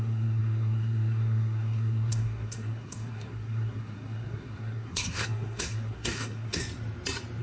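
Oil sizzling in a pan, with a utensil clinking and scraping against the pan in quick repeated strokes from about five seconds in. A steady low hum runs underneath.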